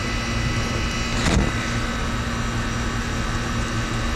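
Steady low mechanical hum with several fixed tones, and a single sharp knock about one and a half seconds in.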